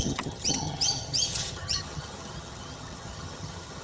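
Wild birds chirping: a quick run of about five short, high chirps in the first two seconds, then fainter ones. Two sharp clicks come right at the start.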